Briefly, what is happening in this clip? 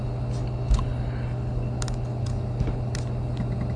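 Typing on a computer keyboard.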